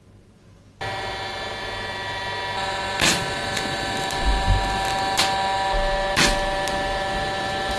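TIG welding arc struck about half a second in and burning steadily with an even buzz and whine while filler rod is fed in to build up material on steel. Two loud sharp pops about three seconds apart stand out over a few smaller crackles.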